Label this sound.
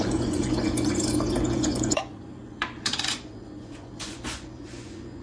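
water tap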